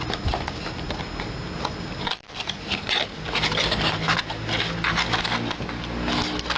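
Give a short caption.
Clear plastic cellophane wrap crinkling and crackling as it is peeled off a cardboard perfume box by hand, in irregular bursts of fine crackles.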